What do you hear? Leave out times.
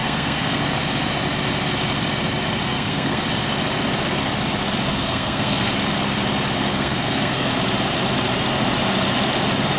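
Rotax 912 four-cylinder aircraft engines idling steadily, their propellers turning.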